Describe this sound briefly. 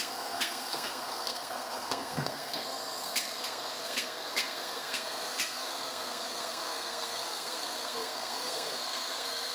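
A metal ladle scraping and clanking against a steel wok during stir-frying, over a steady sizzle of garlic, chilli and green vegetables frying in hot oil.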